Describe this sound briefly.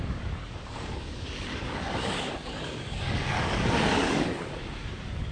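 Wind rumbling on the microphone during a splitboard descent.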